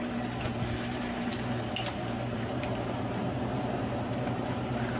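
Plantain strips sizzling in hot oil in a small frying pan, with a few scattered pops over a steady low hum.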